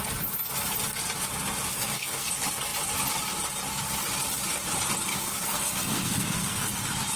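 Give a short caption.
A tractor-mounted ZEPPELIN 235 cm forestry mulcher runs steadily as it chews through shrubs and dry brush, with the tractor's engine underneath. The rotor's noise is dense and continuous, shot through with constant crackling and clatter from the wood being shredded.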